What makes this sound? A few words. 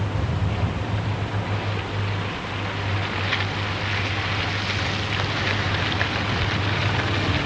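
car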